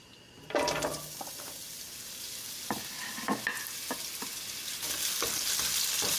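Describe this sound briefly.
Sliced carrots going into hot oil in a sauté pan.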